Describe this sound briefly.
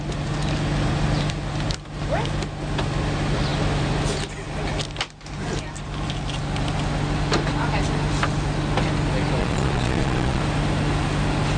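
A steady low engine hum, with scattered sharp knocks and clicks over it.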